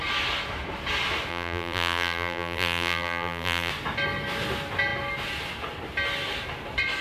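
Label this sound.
steam locomotive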